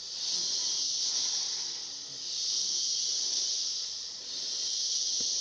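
Insects buzzing in a high hiss that swells and fades in waves about every two seconds.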